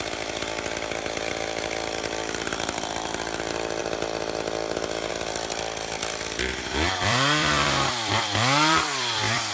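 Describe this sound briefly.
McCulloch Pro Mac 55 two-stroke chainsaw cutting small spruce. It is revved up and down sharply several times and held at a steady high throttle for long stretches through the cuts.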